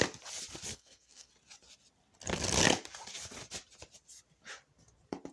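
Oracle cards being shuffled by hand: two short bursts of shuffling, at the start and about two and a half seconds in, with lighter card clicks and taps between.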